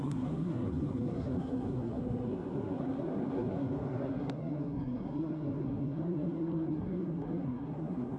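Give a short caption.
Street traffic with passing vehicles.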